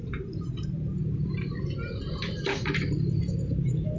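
Indoor market ambience: a steady low hum with scattered faint clicks, and one sharper click or knock about two-thirds of the way through.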